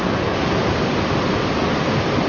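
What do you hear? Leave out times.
Steady rush of river water flowing over rocks in a shallow riffle.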